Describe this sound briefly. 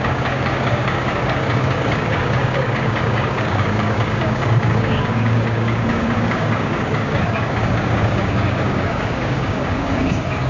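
Large truck's diesel engine idling, a steady low hum that runs without a break.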